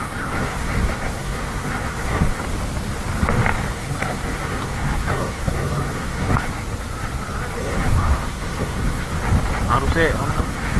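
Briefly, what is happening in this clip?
Wind buffeting the microphone over open sea while a spinning reel is wound in on a popper retrieve, with scattered sharp clicks and knocks.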